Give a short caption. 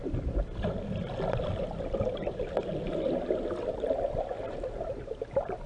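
Underwater recording of short-finned pilot whales: scattered sharp clicks and wavering calls over a steady gurgle of water.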